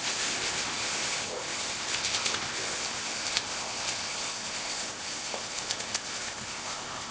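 Steady outdoor background hiss with a few faint, sharp clicks scattered through the middle; no clear sound from the dog.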